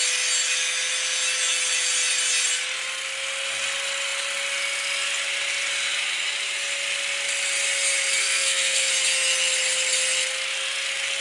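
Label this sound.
angle grinder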